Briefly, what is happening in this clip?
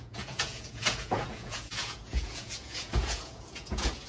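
Irregular knocks, low thuds and scraping clicks from work at the doorway, with no steady sound between them.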